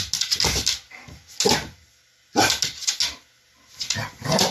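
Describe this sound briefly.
Pit bull-type dog barking and whimpering in repeated bursts as it noses and pushes into a fabric bean bag chair, with the cover rustling.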